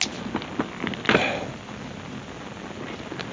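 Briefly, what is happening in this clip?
Small plastic Hatchimals toy egg being squeezed and pried at by fingers: scattered sharp plastic clicks and taps, a few at a time, as the shell is worked at its seam.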